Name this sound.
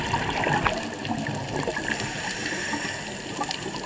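scuba bubbles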